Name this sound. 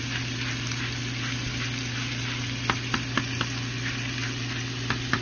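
frying food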